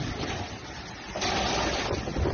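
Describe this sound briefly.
Heavy driving rain and gusting wind.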